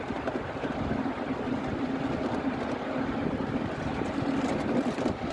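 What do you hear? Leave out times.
7¼-inch gauge Black Five miniature locomotive pulling its riding cars along the track: a steady rolling rumble of the wheels on the rails.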